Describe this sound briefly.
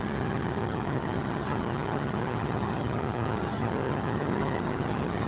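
Heavy diesel engines of a wheel loader and a timber truck running steadily, with a faint whine that rises and falls.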